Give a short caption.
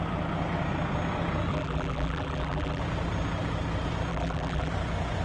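Diesel engine of a Greyhound motor coach idling with a steady low hum.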